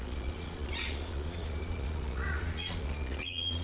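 Laughing kookaburra giving a few short, soft squawking calls, the longest near the end, as it waits to be hand-fed.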